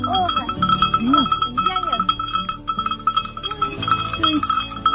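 A sheep's neck bell clanking quickly and continuously as the sheep moves about.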